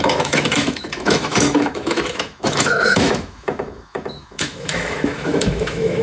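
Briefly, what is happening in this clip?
Knocks and clicks of a capsule coffee machine being loaded and a glass mug set under its spout.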